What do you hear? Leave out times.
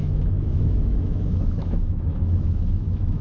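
Car engine and road noise heard inside the cabin as the car drives off, a low hum that shifts in pitch a few times as it picks up speed.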